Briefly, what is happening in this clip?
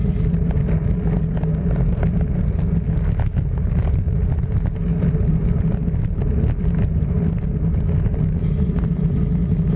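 Car driving at a steady pace: engine running at an even pitch under road noise, with faint scattered clicks.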